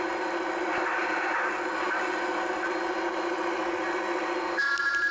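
A machine running steadily with an even mechanical hum, joined about four and a half seconds in by a steady high-pitched tone.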